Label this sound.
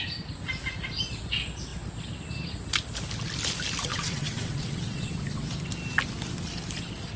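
rooster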